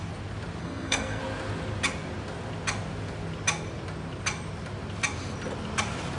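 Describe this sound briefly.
RT140 Plus single-cylinder diesel engine being turned over by hand before starting. Sharp clicks come faster and faster as it spins up.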